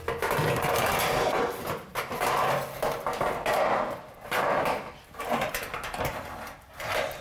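Irregular scraping and knocking of a steel siding panel being handled and fitted into place.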